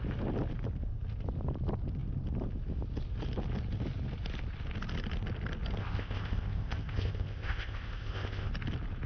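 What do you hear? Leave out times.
Wind buffeting the microphone of a camera riding along a gravel track: a steady heavy rumble, with a scattered crackle of tyres on the gravel.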